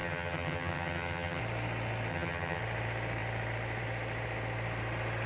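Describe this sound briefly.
Motorboat engine running steadily under way.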